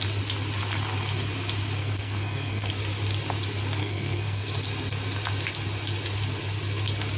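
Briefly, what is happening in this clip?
Hot oil sizzling and crackling in a wok as sliced onion and dried red chillies fry.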